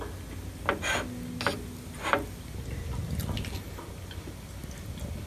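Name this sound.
chopsticks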